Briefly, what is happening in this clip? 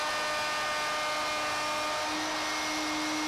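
Electric plunge router with an edge-profiling bit running at speed, cutting the edge profile of a wooden board on its final finishing pass.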